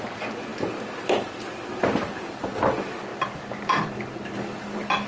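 Puppies eating dry kibble from stainless steel bowls: irregular sharp clinks of kibble and teeth against the metal, about six in all, a few ringing briefly.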